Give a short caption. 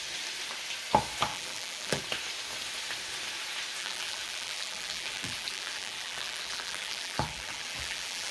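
Pork chops frying in hot oil in a pan, a steady sizzle, alongside a pan of sliced potatoes and bacon frying. A few sharp clicks come as the chops are laid in with a fork.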